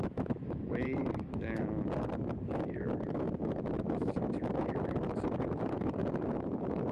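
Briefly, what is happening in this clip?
Strong wind buffeting the microphone: a loud, steady rush broken by frequent rumbling crackles.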